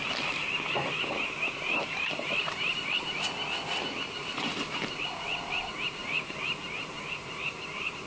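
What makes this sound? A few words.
animal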